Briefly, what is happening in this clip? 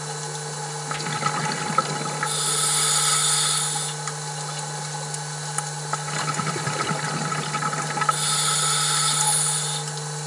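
Scuba diver breathing underwater through a regulator.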